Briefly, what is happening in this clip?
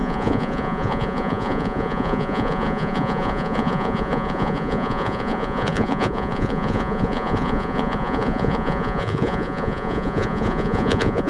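Steady rushing wind on a handlebar-mounted camera's microphone mixed with the rumble of bicycle tyres rolling on asphalt, with a few sharp knocks as the bike jolts.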